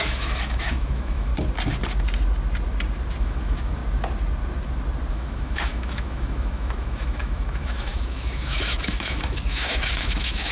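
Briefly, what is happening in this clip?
Thin paperboard from an ice cream box being handled, torn and creased by hand.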